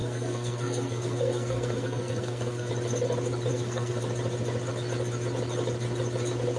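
Steady low hum of a small motor running.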